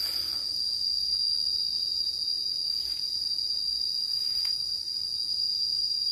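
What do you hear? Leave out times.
A steady, high-pitched insect chorus drones without a break.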